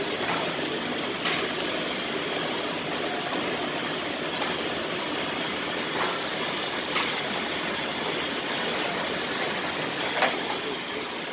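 Steady running noise of an ice cream factory's packaging-line machinery and conveyor belts, with a handful of sharp clicks at irregular intervals.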